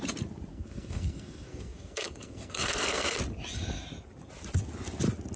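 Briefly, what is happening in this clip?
Packaging handling noise: foam and plastic scraping.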